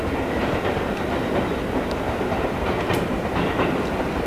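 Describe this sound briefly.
Seibu 20000 series electric train pulling away, its wheels rolling and clicking over rail joints and points.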